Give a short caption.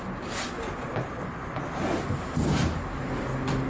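A Sea Eagle SE-330 inflatable kayak's PVC hull rubbing and creaking as a man shifts his weight in it.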